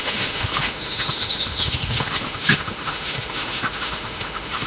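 Two small dogs tussling in the grass: faint rustling and scuffling of bodies and paws. A short run of rapid high chirps about a second in, and one sharp click about halfway through.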